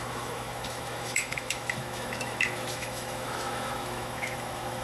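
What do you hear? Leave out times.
Light metallic clicks and taps of a KLOM manual lock pick gun's metal parts being handled and fitted back together.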